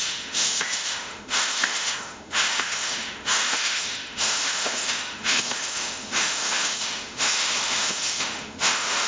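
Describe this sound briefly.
Fiber laser cutter's assist-gas jet hissing as the head cuts 1 mm stainless steel sheet.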